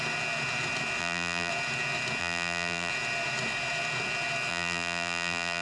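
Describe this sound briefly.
DeWalt DWM120 corded portable bandsaw (Portaband) running at a steady speed, a constant motor-and-blade whine, while its blade cuts through a piece of 1/8-inch steel.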